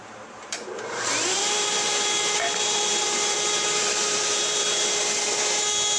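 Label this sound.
table saw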